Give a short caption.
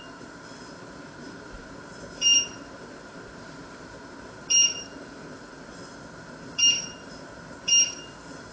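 Touch controls of a glass-ceramic electric hob beeping as they are pressed.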